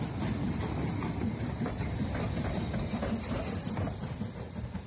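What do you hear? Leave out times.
Harz narrow-gauge 99.72-class steam tank locomotive running past close by.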